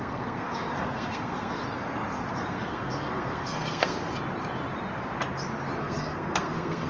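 Small birds chirping over a steady low outdoor hum, with three sharp clicks about halfway through and later, from the wooden folding table being handled.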